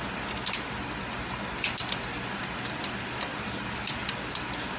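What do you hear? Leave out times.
A few short, sharp clicks and taps from hands working at a kitchen counter during food preparation.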